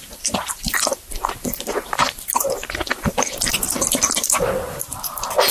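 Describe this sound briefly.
Close-miked eating sounds of cheese-topped spicy noodles with corn: wet chewing, smacking and slurping, heard as a dense run of small mouth clicks.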